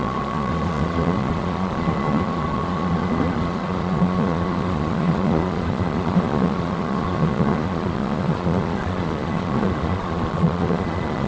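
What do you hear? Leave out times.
Inside a Tobu 8000 series electric train car: a steady electrical hum from the car's equipment over a low rumble.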